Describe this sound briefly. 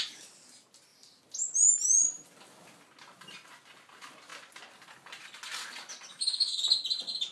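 Seagreen parrot finches calling.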